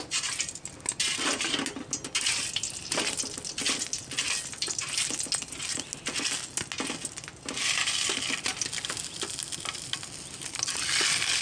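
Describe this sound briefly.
Sausages sizzling and spitting as they fry in a titanium frying pan on a wood-burning stove.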